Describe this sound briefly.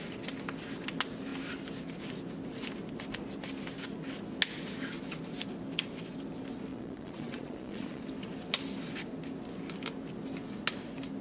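Fabric seat pad of a Graco FitFold stroller being rubbed and wrapped over the frame tube by hand.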